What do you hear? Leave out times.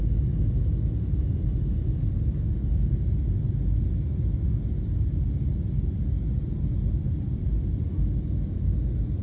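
Steady low rumble of a Boeing 737's jet engines and rushing airflow, heard from inside the passenger cabin as the airliner descends.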